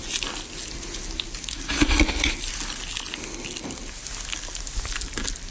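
Ring-tailed lemurs scrabbling on a tree branch: faint scattered scratches and rustles over a low rumble, busier about two seconds in, with one sharper click.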